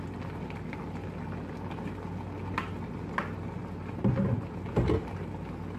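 Onions, green pepper and garlic simmering in a skillet with olive oil, a steady low bubbling. Two sharp clicks come about two and a half seconds in, then two louder knocks about a second apart.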